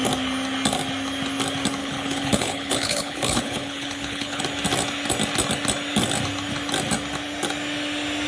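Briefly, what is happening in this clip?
Electric mixer whipping cream tinted with red food colour.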